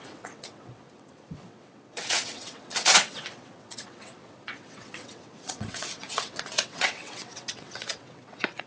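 Paper photo prints being rustled and shuffled by hand, in irregular bursts with a few small clicks, loudest about two and a half seconds in.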